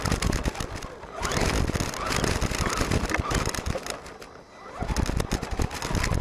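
Onboard sound of a Traxxas Telluride 4x4 RC truck driving over loose gravel: the tyres crunch and the chassis rattles in a dense, irregular crackle. It goes quieter for a moment about three and a half to four and a half seconds in.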